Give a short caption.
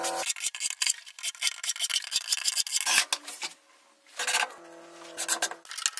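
Cordless drill driving screws into a pine board.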